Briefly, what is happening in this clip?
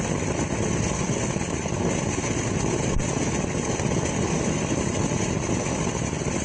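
Winda Firewheel Fountain ground firework spraying sparks with a steady hiss, broken by three sharp pops.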